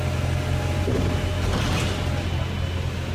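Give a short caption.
Volvo B5LH hybrid double-decker bus on the move, heard from inside the lower deck: a steady low drivetrain rumble.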